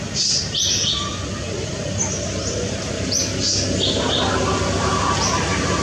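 Small birds chirping: short high chirps, a quick cluster about half a second in and more around the middle, over a steady background hiss.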